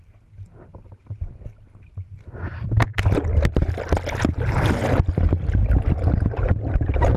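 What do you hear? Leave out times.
Water lapping and gurgling along a moving kayak's hull, with wind rumbling on the camera microphone and scattered light knocks.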